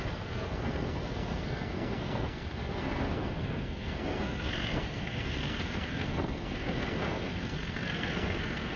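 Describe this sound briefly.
Metre gauge train running, heard from an open coach window: a loud, steady rumble of wheels on rail and rushing wind, with the diesel locomotive ahead droning under power.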